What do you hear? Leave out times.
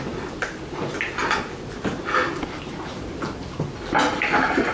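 Two small terriers licking and chewing food from china plates on a glass tabletop: a string of short irregular wet smacks, with the plates clinking and scraping on the glass.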